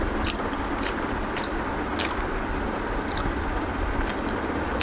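A person chewing food close to the microphone: soft wet mouth clicks and smacks, scattered irregularly, over a steady background hiss.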